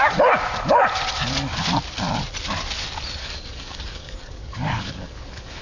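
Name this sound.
dog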